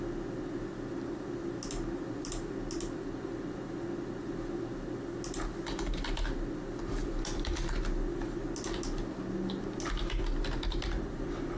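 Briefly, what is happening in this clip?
Computer keyboard keystrokes and mouse clicks in scattered runs while values and a name are typed into a software dialog.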